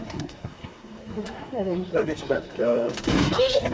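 A young child's voice, without clear words, ending in a loud, high-pitched squeal near the end.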